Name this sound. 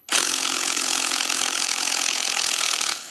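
impact wrench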